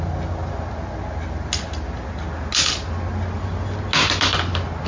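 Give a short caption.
Sharp clicks and taps of a pistol slide being handled while the screws of its optic cover plate are taken out.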